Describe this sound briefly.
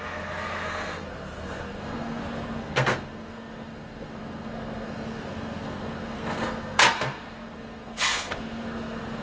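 Caterpillar 320D excavator's engine and hydraulics running with a steady hum that swells and drops as functions are worked, while a Ponsse H7 harvester head is cycled empty. Four sharp metallic clanks ring out as its arms and rollers move.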